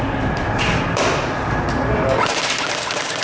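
Airsoft P90-style gun firing a rapid full-auto burst of about a dozen shots a second near the end, after a single sharp shot about a second in.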